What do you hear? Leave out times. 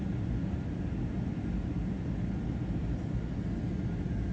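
Steady cabin noise of a Boeing 737-800 on its descent, heard from inside the cabin: a low, even rumble of airflow and its CFM56-7B jet engines, with faint steady engine tones above it.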